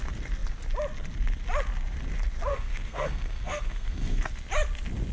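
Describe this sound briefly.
Border collie barking many times in quick short yelps while running alongside a moving bicycle, over a steady rumble of wind on the microphone and tyres on a gravel path.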